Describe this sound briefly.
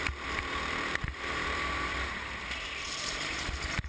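Go-kart engine running hard, heard from on board the kart, its pitch rising and falling over and over with the throttle. The sound dips out briefly a handful of times.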